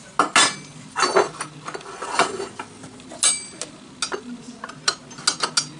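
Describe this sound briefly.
Aluminium extrusion pieces and brackets handled against each other and a steel plate, clinking and knocking in scattered, irregular clicks, several of them ringing briefly.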